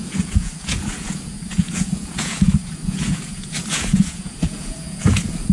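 Footsteps on a dirt trail covered in dry fallen leaves: an uneven tread of about two steps a second, each a dull thud with a crisp rustle of leaves.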